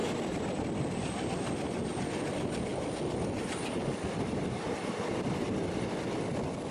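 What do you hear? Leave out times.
Passenger train running at speed, heard from an open coach door: a steady rush of wheel-on-rail noise and wind.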